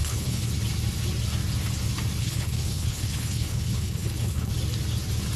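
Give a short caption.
Pizza-flavoured Pringles potato crisp being bitten and chewed.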